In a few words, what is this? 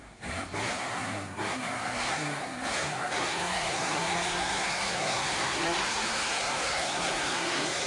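race car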